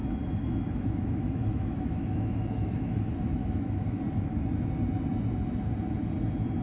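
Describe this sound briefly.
Steady cabin noise of a Boeing 767-300 jet airliner in descent: a low engine and airflow rumble with a thin, steady whine above it.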